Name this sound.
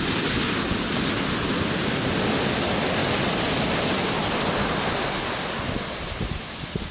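ocean waves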